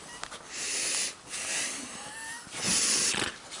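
A person's breathing close to the microphone: short, soft, hissy breaths about once a second.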